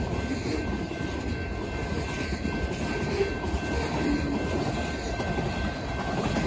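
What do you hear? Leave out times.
Freight cars of a fast-moving manifest train rolling past: a steady rumble of steel wheels on rail, with clicking as the wheels cross rail joints and a thin steady high whine.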